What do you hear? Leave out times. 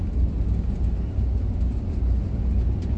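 Steady low rumble of an intercity bus heard from inside the cabin while it drives along a highway.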